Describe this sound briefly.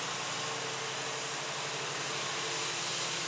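Freightliner Class 70 diesel locomotive, with its GE PowerHaul V16 engine, running under power as it hauls a container train past. The engine drone shifts pitch in steps over a steady rush of wheels and wagons.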